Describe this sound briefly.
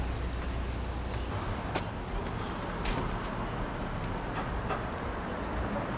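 Street traffic noise.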